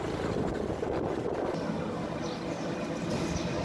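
Motorcycle running along a road at speed, engine hum mixed with wind buffeting the microphone.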